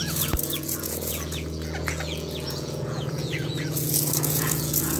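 Many short bird chirps over a steady low hum, with one sharp falling sweep about half a second in; the whole sound cuts off abruptly near the end.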